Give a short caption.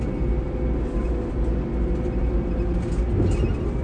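Scania K280IB coach's DC9 five-cylinder diesel running.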